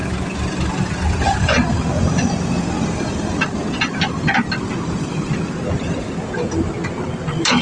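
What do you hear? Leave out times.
JCB 3DX backhoe loader's diesel engine running steadily.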